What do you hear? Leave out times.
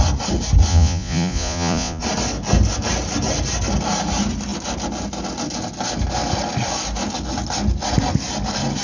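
Steel wire tube brush scrubbing over painted sheet steel inside a van's sill, a steady rasping scrape made of many quick strokes. The brush is knocking off loose, flaking paint and surface rust.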